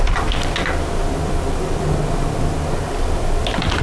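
Computer keyboard typing: a few keystrokes about half a second in, then a quick run of keystrokes near the end.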